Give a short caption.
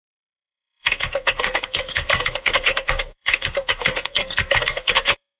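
Computer keyboard typing.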